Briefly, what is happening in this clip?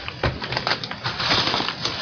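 Crinkling of a clear plastic-sleeved stamp set and its paper packing being handled and unwrapped, with several sharp crackles among the rustling.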